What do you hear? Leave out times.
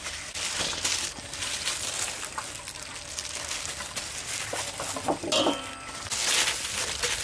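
Gloved hands tossing and mixing sliced banana flower, shallots and chopped chili in a stainless steel bowl: wet rustling and squishing, with a few sharp knocks against the metal.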